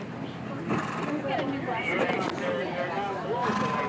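People talking in the background, with a single sharp click about two and a half seconds in.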